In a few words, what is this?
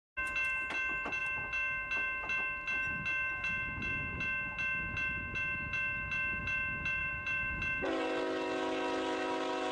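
train horn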